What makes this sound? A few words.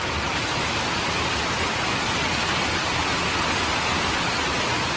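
rain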